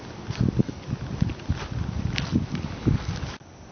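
Footsteps on grass: a series of soft, uneven thumps as someone walks up close. Crickets keep up a steady high chirring behind them, and both cut off suddenly near the end.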